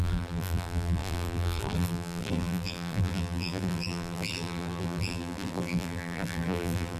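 Footsteps on timber decking boards, with sharp knocks about one and a half seconds in, over low rumbling handling noise. A few short high chirps come in the middle.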